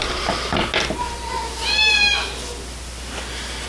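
A few light clicks in the first second, then a cat meows once, briefly, about two seconds in.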